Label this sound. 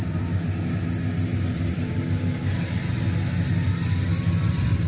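car engine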